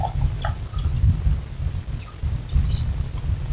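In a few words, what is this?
microphone rumble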